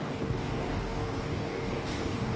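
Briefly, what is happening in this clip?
Ferry engine running steadily, heard on board as a constant drone with a steady mid-pitched hum over a low rumble.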